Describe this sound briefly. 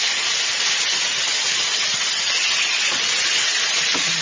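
Fish steaks sizzling as they shallow-fry in hot oil in a wok: a steady, bright hiss. A few light knocks of a metal spatula on the pan come as the pieces are turned.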